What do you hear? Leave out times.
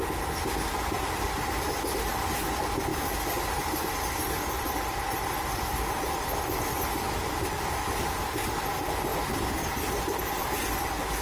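Indian Railways passenger train running at speed, heard from the open doorway of a coach: a steady rumble of wheels on rail with a high tone running through it, and scattered sharp clicks from the wheels.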